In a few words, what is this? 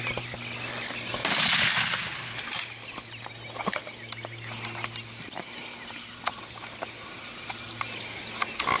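rifle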